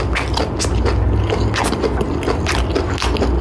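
Close-miked crunchy chewing of a mouthful of crisp lettuce, with irregular sharp crunches a few times a second.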